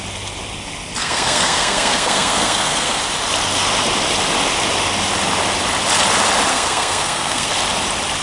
Knokke-Heist, Belgique - The sea
Quiet recording of the sea during the beginning of the low tide, in the hoopoe district of Knokke called Het Zoute.
15 November 2018, 09:00